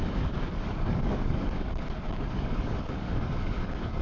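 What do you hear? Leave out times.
Yamaha MT-03 motorcycle cruising steadily at about 55 mph: a constant rush of wind on the microphone mixed with engine and road noise.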